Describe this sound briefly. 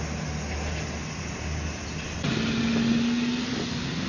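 KiHa 185 diesel railcar engines running loudly and steadily at a station platform as the limited express readies to leave.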